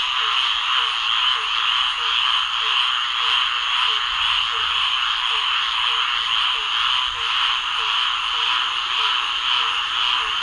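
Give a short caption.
Florida swamp frog chorus: a dense, steady chorus of many calling frogs, with a lower call repeating in a regular rhythm underneath.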